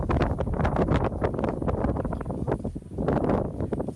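Wind buffeting the microphone, loud and uneven, with a heavy low rumble.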